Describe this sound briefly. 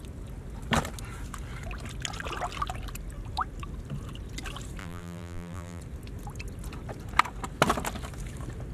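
Muddy water sloshing and trickling as hands and a scoop work through a water-filled mud hole.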